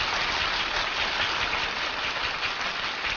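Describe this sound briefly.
Audience applauding.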